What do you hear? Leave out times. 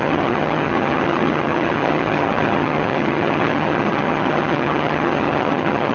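Steady noise of jet aircraft in flight: an even rush of engine and airflow noise, with a faint thin high whine above it.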